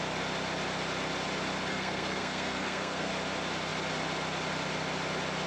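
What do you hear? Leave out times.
Commercial lawn mower's engine running steadily under way, heard from on the machine.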